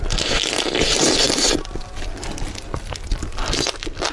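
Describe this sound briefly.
Close-miked crunching and chewing of crab in spicy sauce, in irregular bursts of crunches with chewing between.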